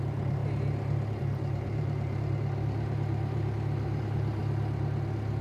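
Water taxi's engine running steadily, a low even drone heard from inside the boat's passenger cabin as it cruises.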